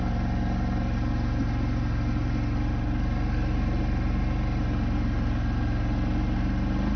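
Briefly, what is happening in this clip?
Polaris Scrambler 1000 ATV engine running under steady throttle while the quad wades through deep water, with water spraying around it. The engine pitch stays fairly even, lifting slightly a few times.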